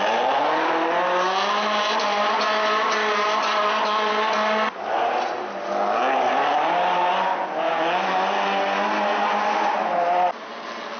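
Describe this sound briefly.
BMW E36 318ti Compact rally car's 1.8-litre four-cylinder engine revving hard in several passes, its pitch climbing and dropping again and again with shifts and lifts. Its tyres scrabble and skid on loose sand and gravel. The passes are joined by abrupt breaks.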